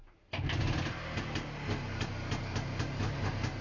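IZh Planeta-2's single-cylinder two-stroke engine cold-starting at −10 °C: it fires about half a second in and keeps running with a steady, regular exhaust beat.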